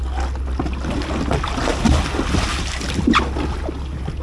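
Water sloshing and trickling with scattered knocks against an Oru folding kayak's plastic hull as a swimmer hauls herself back into the cockpit, the loudest a single low thump about two seconds in.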